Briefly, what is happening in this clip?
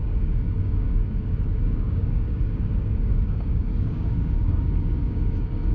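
Airbus A350-900's Rolls-Royce Trent XWB engines running at idle, heard inside the cabin: a steady low rumble with a faint steady whine on top.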